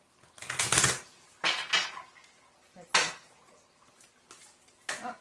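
A deck of oracle cards being shuffled by hand: four short shuffling bursts, the loudest about half a second in.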